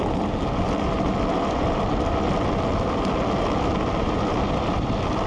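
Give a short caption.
Steady, loud rush of wind over the microphone mixed with the road noise of a gravity speed trike's wheels rolling fast on asphalt.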